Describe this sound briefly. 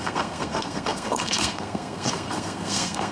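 Chihuahua gnawing and nibbling a plush toy: faint, irregular small clicks and scratchy fabric sounds.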